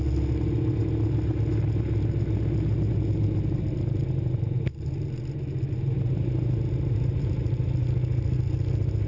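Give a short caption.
Cruiser motorcycle engine running under way, heard loud and close from its own handlebars.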